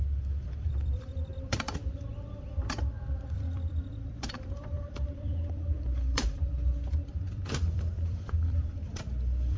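A machete chopping and woody plant stems cracking and snapping: about six sharp cracks at irregular intervals of one to two seconds, over a steady low rumble.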